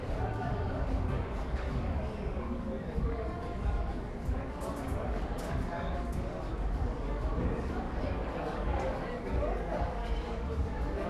Sushi Tai Japanese restaurant.
I made this recording on april 24th, 2022, at 3:51 p.m.
I used a Tascam DR-05X with its built-in microphones and a Tascam WS-11 windshield.
Original Recording:
Type: Stereo
Esta grabación la hice el 24 de abril de 2022 a las 15:51 horas.
Guanajuato, México, 24 April 2022